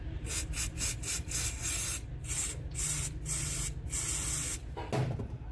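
Aerosol spray can squirting cleaner through a red straw nozzle into a diesel injector's fuel inlet: about a dozen short hissing bursts, the last one longer. A single sharp knock comes about five seconds in.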